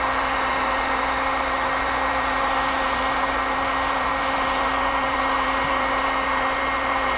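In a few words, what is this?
heat gun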